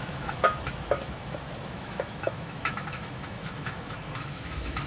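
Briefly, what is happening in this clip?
Scattered light plastic clicks and knocks as the Yamaha Sniper 150's fuel pump module, with its fuel filter attached, is worked up out of the fuel tank opening, over a steady low background rumble.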